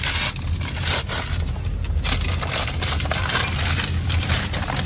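Paper gift bag and wrapping rustling and crinkling in quick, irregular crackles as a gift is unpacked by hand, over a steady low hum inside a car.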